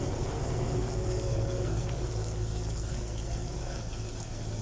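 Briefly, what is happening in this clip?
Diced onions frying in oil in a nonstick saucepan: a soft, steady sizzle, stirred now and then with a spoon. They are being sautéed until translucent.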